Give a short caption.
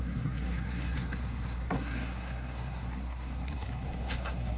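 A steady low motor hum.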